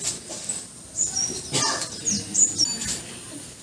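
Small birds chirping, a handful of short, high, falling notes in the middle seconds, with a few sharp clicks or knocks among them.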